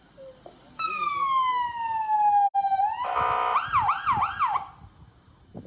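Emergency-vehicle siren sounded in short bursts: one long falling whoop, then a harsh buzzing blast and three quick rising-and-falling yelps, cutting off about five seconds in. It is sounded to get the attention of occupants who are not answering.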